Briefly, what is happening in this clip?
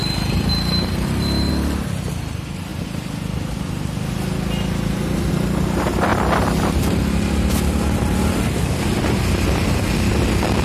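Road traffic heard from a moving vehicle: a steady engine hum and rumble, with wind buffeting the microphone.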